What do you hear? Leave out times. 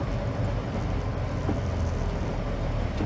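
Semi-truck diesel engine running steadily at low road speed, heard from inside the cab, with tyres on a rain-wet street.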